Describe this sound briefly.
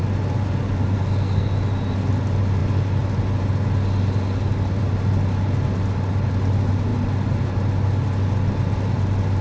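Steady road and engine noise inside a car's cabin at motorway speed: a constant low drone with no change in pace.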